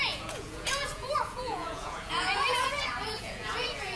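Children's voices calling out and chattering during play, with no clear words, over a steady low background rumble.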